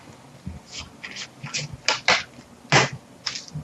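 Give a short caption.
Sparse, faint clicks and taps of trading cards and packs being handled.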